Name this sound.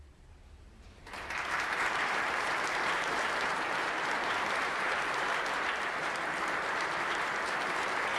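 applause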